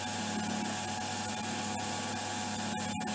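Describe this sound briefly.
Milling machine running loudly with a steady hum and whine, spot-facing a BSA Bantam's aluminium crankcase.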